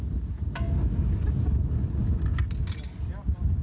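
Wind buffeting the microphone, a heavy low rumble throughout, with a few brief sharp clicks about a second in and again near the three-second mark.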